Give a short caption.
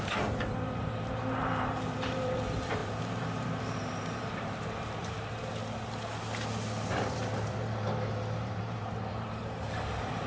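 Hydraulic excavator's diesel engine running steadily under work, with several sharp knocks and clanks scattered through.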